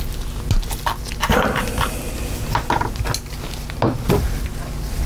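Light clicks and clatter of paintbrushes and a metal palette tray being handled in a supply box. The knocks come irregularly, the loudest two close together about three and a half seconds in.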